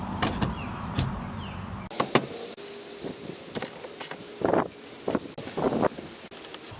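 Scattered clicks and knocks of hands and tools on a car's steering wheel as it is fitted back on the column and its nut is tightened with a ratchet on a long extension. Two short rasps near the middle.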